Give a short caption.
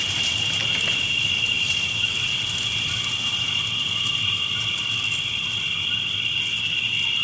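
Steady, high insect chorus, as of a forest ambience.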